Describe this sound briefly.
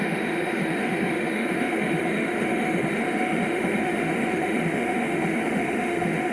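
Model railroad freight train, three diesel locomotives and a long string of hopper cars, running steadily across a trestle.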